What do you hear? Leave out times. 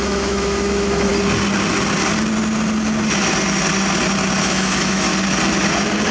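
Heavy diesel engines running steadily.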